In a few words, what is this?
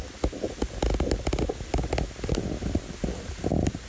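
cook pot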